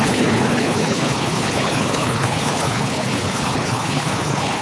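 Steady low background rumble like distant traffic, with a faint, very high chirp about every two seconds.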